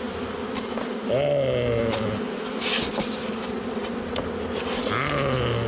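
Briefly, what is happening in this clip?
Honeybees buzzing steadily at the hive.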